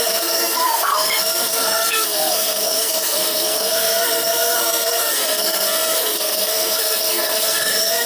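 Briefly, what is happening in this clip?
Handheld rotary tool whining steadily as its small bit grinds and finishes a carved silver ring, the pitch sagging briefly now and then as the bit is pressed into the metal.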